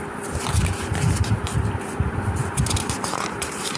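Paper pages being turned and handled, rustling with irregular small crackles, busiest a little after the middle.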